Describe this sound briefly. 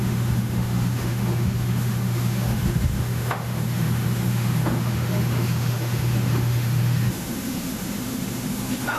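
Burger patties sizzling on a flat-top griddle over a steady low hum of kitchen ventilation, with a few light clicks and scrapes of a spatula.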